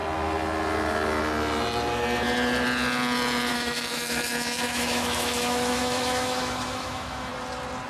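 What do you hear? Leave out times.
Sport motorcycle engine running at high revs as the bike passes by.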